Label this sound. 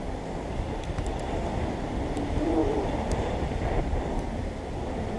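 wind noise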